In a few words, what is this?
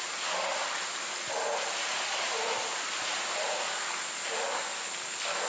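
animal call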